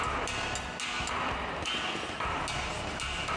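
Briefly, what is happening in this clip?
Rhythmic percussion struck on car parts such as exhaust pipes, barrels and wheel rims.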